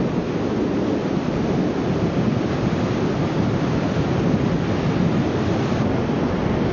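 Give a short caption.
Ocean surf: waves breaking and washing in a steady rush of noise, with some wind over the microphone.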